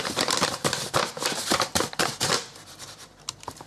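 Paper flour bag crinkling and rustling as it is emptied into a mixing bowl and handled, dying away after about two and a half seconds into a few faint clicks.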